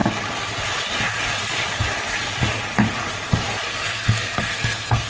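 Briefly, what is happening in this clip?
Diced chicken breast, onion and bell peppers sizzling faintly in a non-stick frying pan, with a wooden spoon stirring and now and then tapping and scraping on the pan.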